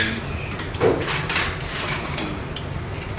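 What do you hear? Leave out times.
Tableware clatter while eating: metal chopsticks clinking against plates and bowls in several separate sharp clicks, over a steady hum of restaurant background noise.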